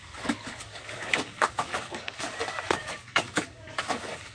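Irregular light clicks and taps, several a second, of a trowel and gravel stones being handled at the edge of a freshly poured concrete floor.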